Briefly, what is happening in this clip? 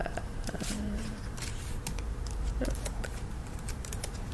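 Typing on a computer keyboard: a run of quick, irregular keystrokes entering a command line.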